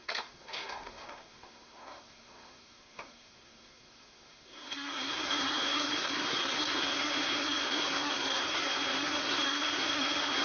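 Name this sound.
machine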